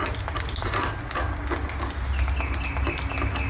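Hand lever-action grease gun being pumped into the worm-gear housing of a Cub Cadet steering column, giving faint scattered clicks and squishes as grease is forced in. A low steady hum runs underneath.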